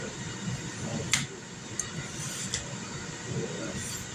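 Ninja Foodi Grill's fan running steadily while it preheats, unusually loud, which the owner fears is a sign the grill is failing. A few short sharp clicks of a vegetable peeler stripping a cucumber.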